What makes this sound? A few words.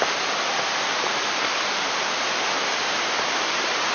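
stream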